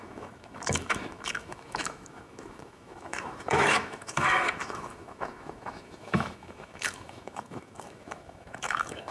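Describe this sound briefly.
Close-up eating sounds: a fork and knife clinking and scraping on a ceramic plate, with chewing.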